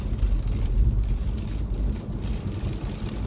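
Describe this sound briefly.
Steady low rumble of a car driving on wet roads, heard from inside the cabin, with scattered taps of rain on the windscreen.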